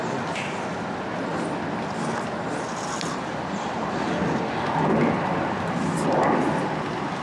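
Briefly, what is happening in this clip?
Steady outdoor background noise with the hum of road traffic.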